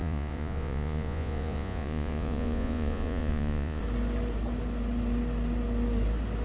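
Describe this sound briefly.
Sumitomo SH210-6 hydraulic excavator's diesel engine running with a steady drone under working load.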